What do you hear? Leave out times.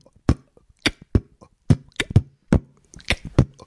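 Beatboxing into a microphone.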